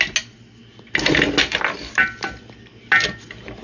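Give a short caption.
Metal UFP A-60 trailer brake actuator being turned over and handled on a wooden workbench: a series of clunks, knocks and scrapes, some with a short metallic ring.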